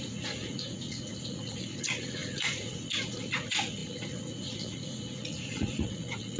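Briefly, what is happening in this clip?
Wet mouth sounds of someone eating juicy ripe cantaloupe: irregular sharp smacks and slurps while chewing, over a steady low hum.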